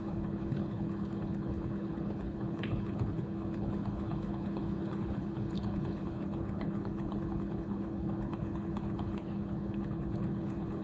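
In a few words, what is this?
clicks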